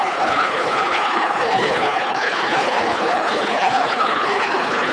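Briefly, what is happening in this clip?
Spectators' voices in a large, echoing gymnasium: overlapping talk and shouts, with a few brief high-pitched tones.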